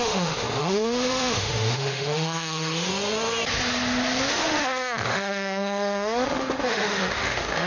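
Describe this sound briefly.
Rally1 cars' turbocharged four-cylinder engines revving hard at full attack, the pitch climbing and dropping again and again through gear changes and lifts.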